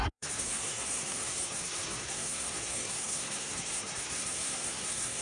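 Muddy floodwater rushing down a slope, a steady even rush of water.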